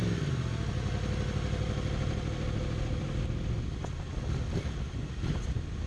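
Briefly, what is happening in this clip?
2014 Yamaha YZF-R1's crossplane inline-four engine running at low, steady revs as the bike rolls along.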